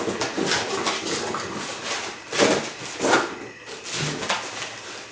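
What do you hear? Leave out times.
Cardboard figure box being opened by hand.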